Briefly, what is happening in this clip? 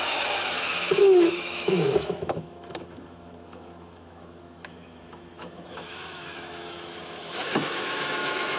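Cordless drill driving screws into a wooden frame.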